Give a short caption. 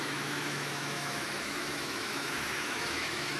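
Upright vacuum cleaner running steadily as it is pushed over carpet, a constant motor hum and suction hiss.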